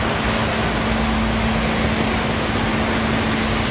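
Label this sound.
rain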